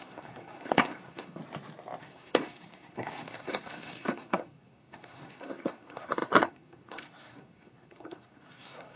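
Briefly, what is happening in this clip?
Cellophane shrink-wrap being torn and crinkled off a cardboard trading-card box, with irregular crackles and sharp clicks as the box is handled.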